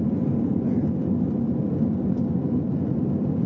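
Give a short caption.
Airbus A320 cabin noise in flight shortly after takeoff: the steady, even drone of engines and rushing air heard from a window seat, with a faint steady hum above it.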